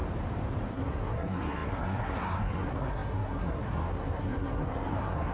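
Highway traffic ambience: a steady low rumble and hiss of traffic, with the noise swelling louder and brighter about halfway through, then settling back.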